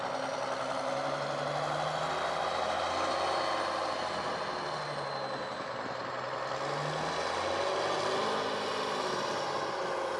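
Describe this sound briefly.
Turbocharged Detroit Diesel 6-71 inline-six two-stroke diesel of a 1963 GMC Crackerbox cabover tractor pulling away under load, revving up and dropping back several times, with a high turbo whine rising and falling along with the engine.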